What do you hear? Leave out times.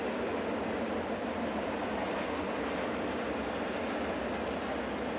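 Union Pacific garbage train's freight cars, loaded with waste containers, rolling past on the rails: a loud, steady rolling noise of wheels on track with no let-up.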